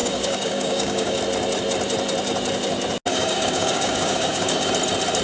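Singer Facilita Pro household sewing machine running steadily under the foot pedal, sewing a decorative half-moon stitch. The sound cuts out for an instant a little past halfway.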